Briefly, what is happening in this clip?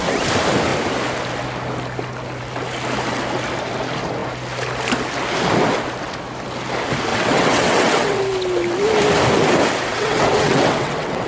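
Small lake waves washing onto a stony shore.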